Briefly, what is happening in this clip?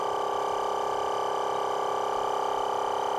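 Audew dual-cylinder 12-volt portable air compressor running steadily, a constant machine hum, pumping up a car tire under load as the pressure climbs toward about 32 psi.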